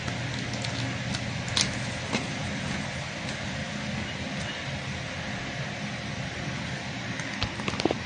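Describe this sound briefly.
Small hard plastic toy parts handled and snapped together, giving a few faint clicks and taps over a steady background hiss.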